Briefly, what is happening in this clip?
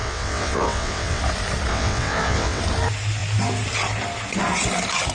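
Metal spatula stirring and scraping bottle gourd greens in a metal kadai as they fry, with a low sizzle.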